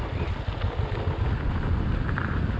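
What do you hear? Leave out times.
Royal Enfield 350 single-cylinder motorcycle engine running at low speed on a rough dirt track, a steady low pulsing beat with road and wind noise heard from the rider's seat.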